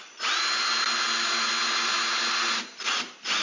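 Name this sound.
cordless drill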